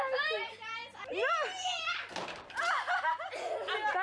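Children's high-pitched shrieks and laughter, with excited calls from adults, overlapping and never pausing. A short rush of noise comes about halfway through.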